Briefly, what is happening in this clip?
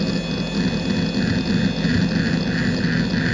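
Hitachi DK32CJ-36MC 10,000 RPM SCSI hard drive running hdmotion: the spindle hums and whines steadily while the head actuator seeks back and forth in a rhythmic pattern.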